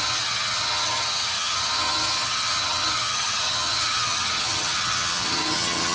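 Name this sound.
angle grinder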